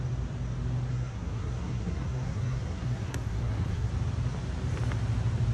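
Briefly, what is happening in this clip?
Three short, sharp snips of bonsai scissors cutting dawn redwood fronds, over a steady low mechanical hum.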